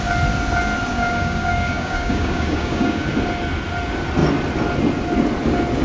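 Shizuoka Railway A3000-series two-car electric train pulling away and coming closer, its low running rumble from motors and wheels growing louder from about halfway through. A steady, level-crossing warning bell tone rings alongside and fades near the end.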